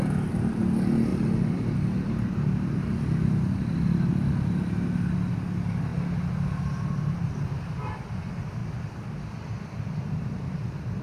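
Motor vehicle engines running steadily, easing off somewhat past the middle.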